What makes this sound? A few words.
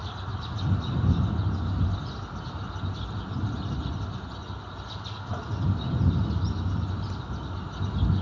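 thunder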